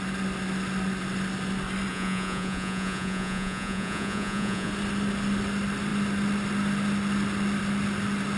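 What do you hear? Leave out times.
Jet ski engine running steadily at towing speed, with the rush and spray of its jet wash.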